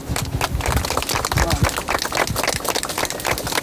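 A small crowd clapping: many irregular, overlapping hand claps, with a few voices underneath.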